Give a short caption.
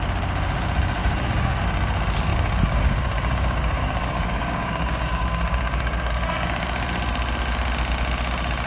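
Chickens in a yard.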